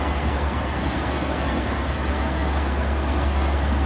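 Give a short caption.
Shallow, fast river rushing steadily over a rocky bed, a constant even wash of water with a deep steady rumble underneath.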